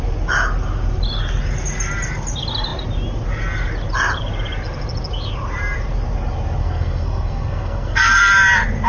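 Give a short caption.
A crow cawing.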